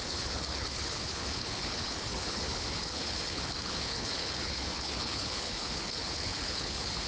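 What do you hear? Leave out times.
Stick (SMAW) arc welding on a 12-inch carbon steel pipe: the covered electrode's arc burns with a steady, unbroken crackling hiss.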